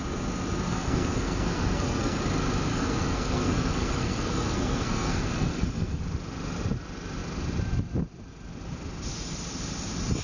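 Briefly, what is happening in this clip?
Bombardier R62A 7-line subway train running along the elevated track through the station.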